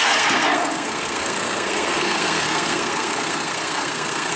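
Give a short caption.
Vehicle engine running steadily.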